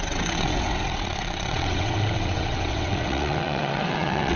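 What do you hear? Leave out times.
Mahindra Yuvo 415 DI tractor's four-cylinder diesel engine revving up and falling back in repeated surges under heavy load, as the tractor, stuck in mud, strains to pull itself and its trolley out.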